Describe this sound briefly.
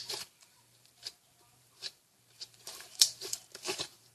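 Homemade glue slime being squeezed and kneaded in the hands close to the microphone, making irregular small pops and crackles.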